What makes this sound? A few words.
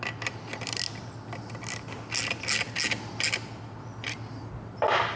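mechanical clicking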